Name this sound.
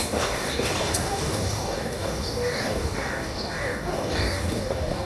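birds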